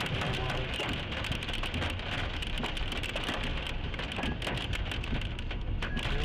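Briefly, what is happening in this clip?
Hail hitting the car's roof and windshield, heard from inside the moving car as a loud, steady, dense noise.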